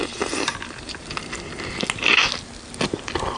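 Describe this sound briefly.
Close-miked biting and chewing of tempura-battered fried chicken wings: the crisp batter cracks in many sharp crunches between stretches of chewing.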